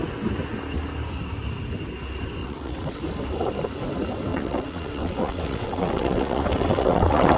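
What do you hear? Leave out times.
Motorbike engine running at a steady road speed.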